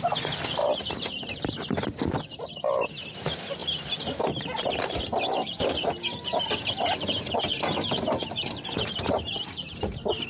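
A brood of chicks peeping constantly in short high cheeps, with the mother hen giving a few lower clucking calls. Scattered knocks and rustles run through it.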